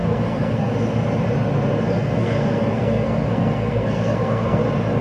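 Steady mechanical drone with a constant low hum that does not change.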